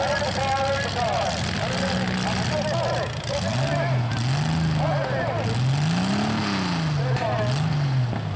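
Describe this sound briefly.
Demolition derby car engines running, one revving up and down several times over the steady sound of idling engines.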